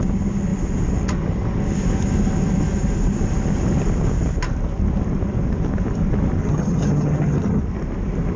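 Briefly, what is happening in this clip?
Wind rushing over a bicycle-mounted action camera's microphone at racing speed, about 45 km/h, a loud steady rumble mixed with road and tyre noise. A few sharp clicks come through now and then.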